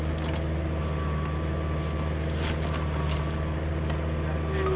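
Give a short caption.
Kubota excavator's diesel engine running steadily at idle.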